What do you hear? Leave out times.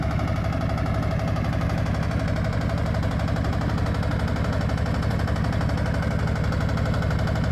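Walk-behind two-wheel tractor's single-cylinder diesel engine running steadily with a fast, even pulsing beat, driving a rotary tiller that churns through field soil.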